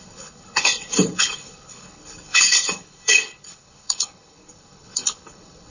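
Hollow square steel tubes knocking and clinking against each other as they are slid and butted into line. There are a few clusters of knocks in the first half, then two pairs of light ticks.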